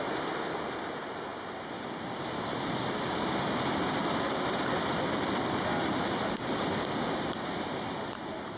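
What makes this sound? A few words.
floodwater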